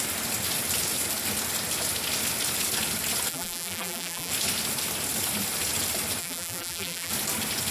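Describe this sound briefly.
Steady rain falling, an even hiss of many drops.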